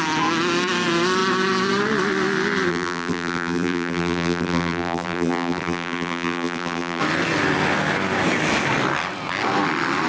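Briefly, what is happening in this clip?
Racing engines revving hard as several vehicles lap a race track, their pitch rising and falling with throttle.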